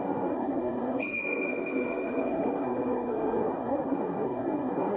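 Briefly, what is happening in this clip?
A steady low hum with a rushing noise.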